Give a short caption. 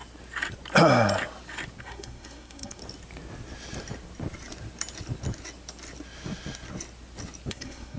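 Small metallic clicks and taps as a steel cutter disc on an aluminium mandrel and bolt is turned over and handled by hand.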